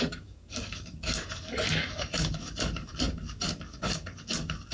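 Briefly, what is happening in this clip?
Hard plastic rifle-stock parts clicking and knocking as a cheek-rest piece is worked and pressed onto the buttstock by hand.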